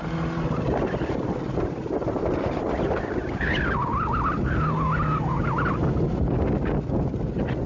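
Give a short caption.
A small fishing boat's motor running under heavy wind buffeting the microphone, with repeated high warbling squeaks coming and going while a crab gillnet is hauled aboard by hand.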